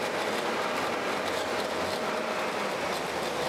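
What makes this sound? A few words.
quarry machinery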